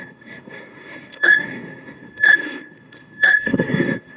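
Interval timer on a tablet counting down the end of an exercise round: three short beeps a second apart, then a longer, lower beep starting right at the end. Between the beeps come short puffs of heavy breathing from the exerciser.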